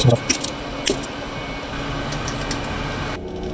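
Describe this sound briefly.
Ferrule crimping pliers clicking as they squeeze ferrules onto stripped wire ends.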